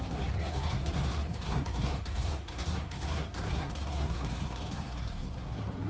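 Loud, unmuffled dirt-track stock car engine running close by, a dense low rumble that pulses unevenly.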